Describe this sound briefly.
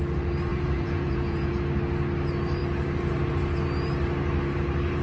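Steady low machine hum with several held tones, like a motor running without change.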